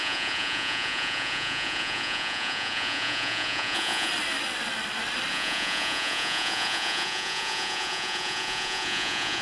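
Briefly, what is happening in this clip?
Hyundai 20 mm SDS Plus rotary hammer with a twist bit boring slowly into a thick, hard metal weight plate.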